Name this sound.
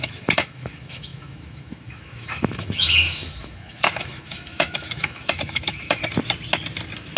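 grease gun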